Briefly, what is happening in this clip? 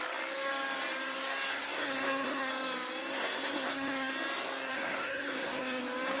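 Align T-Rex 600 Nitro RC helicopter's nitro glow engine and rotors whining at high speed, the pitch dipping and rising again and again as it flies aerobatic manoeuvres. It is a new helicopter being broken in.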